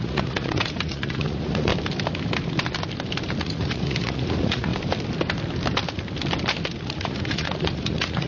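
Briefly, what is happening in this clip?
Dense, steady crackling over a low rumble, with many sharp cracks close together; it starts abruptly.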